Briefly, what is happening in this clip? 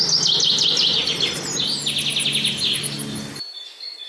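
Northern flicker calls at the nest hole: several rapid, rattling trills, over a low steady hum.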